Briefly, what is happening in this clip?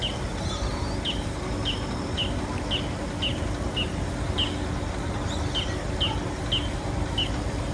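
Riverside ambience under a steady low rumble.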